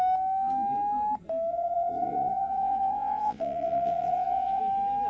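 A Xiaomi Redmi phone's MIUI 'Clear speaker' tone playing through its loudspeaker: a tone that rises in pitch over about two seconds, drops back and rises again, three times. The sweeping tone shakes water and dust out of the speaker grille.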